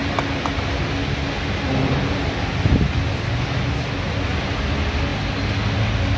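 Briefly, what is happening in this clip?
Steady ambient background noise, a low rumble and hiss with a faint hum.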